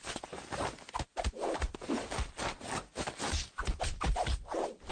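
Close rubbing, scuffing and soft knocks in quick irregular succession, about three or four a second: a cat batting and pawing at a hand held close to the microphone.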